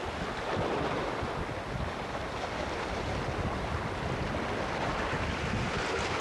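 Wind buffeting the microphone in uneven gusts, over a steady wash of sea water.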